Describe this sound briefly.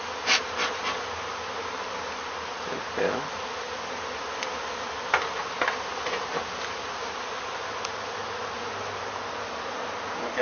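Honey bees buzzing steadily around an exposed hive.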